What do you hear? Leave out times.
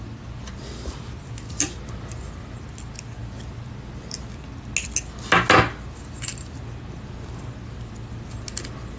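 Paperclip wire rings and chainmail being handled: scattered light metallic clicks.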